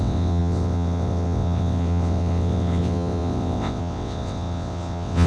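A steady low mechanical hum for about four seconds. Then, shortly before the end, a sudden loud burst of water splashing close by: a hooked bass thrashing at the surface on the line.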